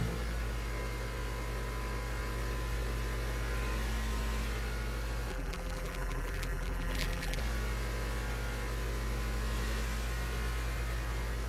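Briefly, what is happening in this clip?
Bench buffer motor running with a steady low hum while a golf iron head is pressed against its spinning cotton buffing wheel, the buffing adding a rushing hiss that swells and eases as the head is worked across the wheel.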